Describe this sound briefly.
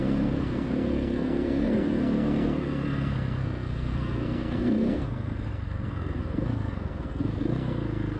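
Enduro motorcycle engine running as it is ridden off-road, its revs rising and falling with the throttle.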